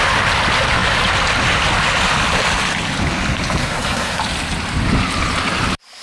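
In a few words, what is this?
wind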